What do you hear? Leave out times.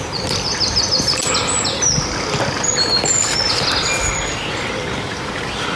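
Outdoor garden ambience with small birds chirping, short quick notes and a few falling calls, over light clicks and knocks from the plastic-pipe antenna and its mast being handled.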